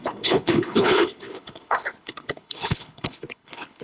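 Computer keyboard typing: a quick, irregular run of faint key clicks.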